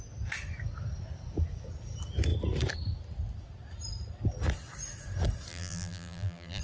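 A handful of sharp knocks and snaps, the loudest just past the middle, over a few faint, short, high chirps.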